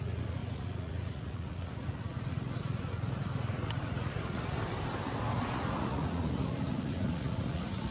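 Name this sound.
road traffic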